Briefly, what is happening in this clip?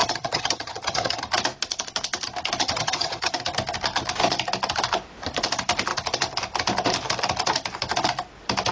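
Fast typing on a computer keyboard, a dense run of key clicks heard up close, broken by a few short pauses.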